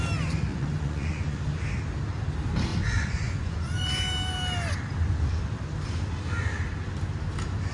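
Animal calls: a short falling call just after the start and a longer drawn-out call about halfway through that drops in pitch at its end, over a steady low hum.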